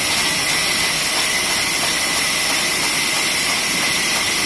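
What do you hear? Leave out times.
Horizontal band sawmill running: a steady high whine over a loud hiss.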